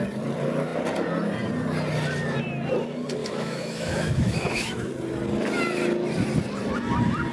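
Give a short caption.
A radio-controlled monster truck's motor revving up and down, its pitch rising and falling with the throttle as the truck is driven hard on gravel. Steady crowd chatter runs underneath.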